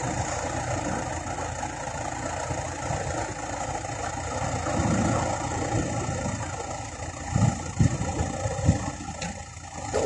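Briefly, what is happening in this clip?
Road traffic held at the closed crossing: vehicle engines idling and passing in a steady background, with a few short knocks.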